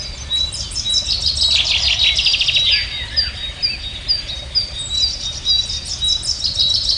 Stoumont, Belgium - Birds waking up
During my breakfast. A small stream, and birds waking up. A very excited Common Chaffinch singing and fighting !